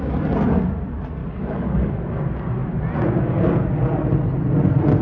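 A single-engine aerobatic propeller plane's engine drones overhead as it tumbles through flat spins, uneven and rising and falling, with a brief dip about a second in.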